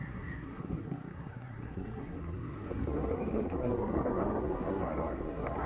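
Motorcycle running as it is ridden along a road, growing louder about two and a half seconds in.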